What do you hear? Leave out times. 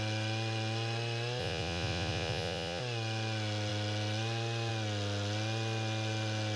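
Husqvarna 455 Rancher two-stroke chainsaw at full throttle, ripping lengthwise through an oak log on an Alaskan chainsaw mill with a ripping chain.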